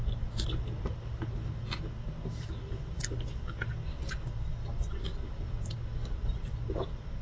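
Close-up mouth sounds of someone chewing soft chocolate layer cake with cream icing: scattered small wet clicks and smacks at irregular intervals, over a low steady hum.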